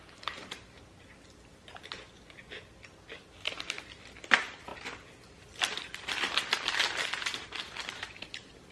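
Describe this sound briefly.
Small plastic snack pouches of Goldfish crackers crinkling as they are handled, in several spells of crackle with a few sharp clicks.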